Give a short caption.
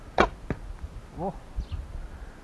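A 30 lb Alibow Turkish-style horsebow is shot with a thumb-ring release.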